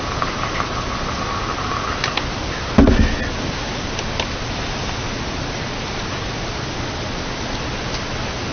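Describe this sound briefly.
Ghost-box software (Afterlight Box) playing a steady hiss of static, broken by short clipped fragments.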